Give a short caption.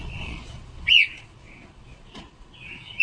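Caged silver-eared mesia giving short, sharp calls: four loud ones, one of them a quick falling note, with softer chirps between.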